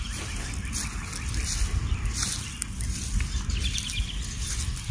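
Footsteps on dry pasture grass, a few irregular soft crunches, over a steady low rumble of wind on the phone's microphone.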